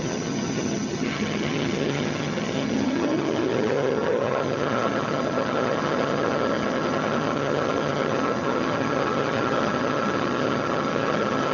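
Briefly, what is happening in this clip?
Large 40 hp Monarch Series 90 engine lathe starting its spindle.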